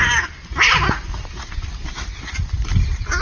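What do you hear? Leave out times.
Two domestic cats in a fight standoff, yowling at each other: a long caterwaul falls in pitch.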